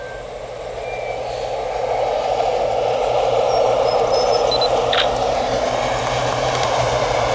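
CPH rail motor set approaching: a steady engine drone and running noise that grows steadily louder as the railmotors come nearer.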